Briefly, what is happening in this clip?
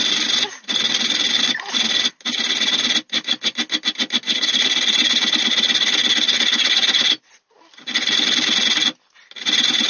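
A hand file rasping back and forth over a steel rear sight clamped in a bench vise, shaping the sight down. It starts with a quick run of short strokes.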